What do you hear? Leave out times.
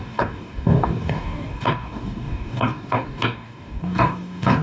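Kitchen knife chopping tomatoes and green pepper on a wooden cutting board.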